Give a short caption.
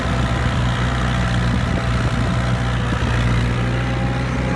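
Massey Ferguson 178 tractor's four-cylinder diesel engine running steadily at full throttle under the load of a plough.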